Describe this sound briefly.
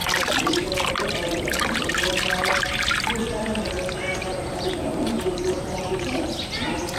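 Water being poured and splashed during a bath.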